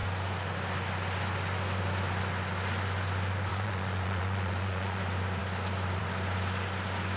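Komatsu D85E bulldozer's diesel engine running steadily under load as the blade pushes crushed stone, a constant low hum with a broad noise of tracks and rock over it.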